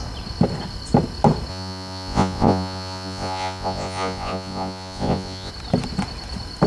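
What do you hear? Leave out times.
Irregular knocks and thuds of hand brick-making work, bricks and clay handled on wooden moulds and boards, over a steady high insect buzz with occasional short high chirps.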